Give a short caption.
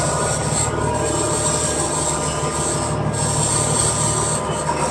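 Heavy machinery running steadily: an engine's low, fast-pulsing hum with a steady higher whine over it.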